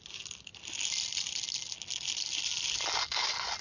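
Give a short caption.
Stainless steel hand coffee grinder being cranked.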